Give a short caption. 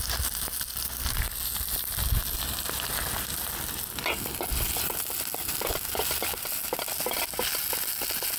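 Diced onions sizzling steadily in melted sheep-tail fat in a steel sac pan over a wood fire. A metal spoon clicks and scrapes against the pan now and then as the onions are stirred.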